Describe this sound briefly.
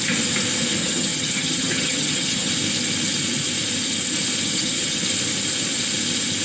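Kitchen tap running steadily as something is rinsed under it.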